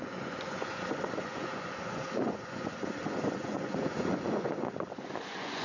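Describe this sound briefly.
A KiwiRail diesel train running, with steady engine and rail noise.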